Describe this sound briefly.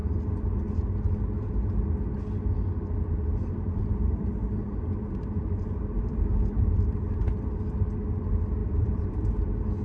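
Inside the cabin of a Boeing 737 MAX 8 taxiing: a steady low rumble from its CFM LEAP-1B engines at taxi power and the aircraft rolling along the taxiway, with a steady hum over it.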